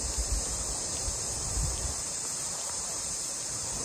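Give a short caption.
Steady, high-pitched chorus of insects.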